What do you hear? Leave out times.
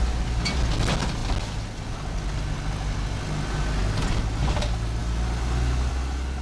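4x4 engine running steadily under load, heard from inside the cab while driving a rough dirt track, with a few sharp knocks and rattles from the bumpy road.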